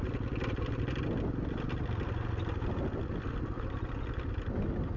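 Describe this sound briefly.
Royal Enfield Himalayan's 411 cc single-cylinder engine running at low speed over a rough dirt trail, with repeated knocks and rattles from the bike over the bumps.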